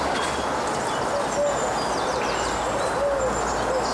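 A pigeon cooing in a series of short, low coos, with a single snip of bonsai pruning scissors shortly after the start.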